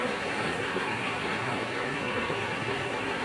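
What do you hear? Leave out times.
Pressure washer running steadily, its high-pressure jet hissing as it blasts the concrete sidewalk, under a faint steady machine hum.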